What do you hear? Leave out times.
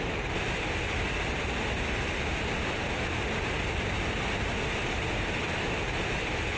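Water pouring from the square concrete spouts of a large fountain and falling into its pool: a steady, even rush of splashing water.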